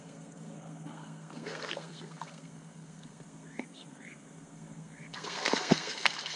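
A hooked carp splashing and thrashing at the surface of a pond as it is played toward the landing net. There is a smaller splash about one and a half seconds in and a louder burst of splashing lasting about a second and a half from around five seconds in. A few short rising chirps come in between.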